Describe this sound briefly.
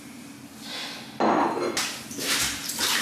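Dried fish and stockfish being washed by hand in a metal bowl of water: sloshing and splashing, with knocks and clatters against the bowl.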